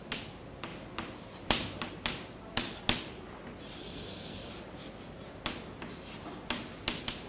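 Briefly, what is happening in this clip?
Chalk on a chalkboard.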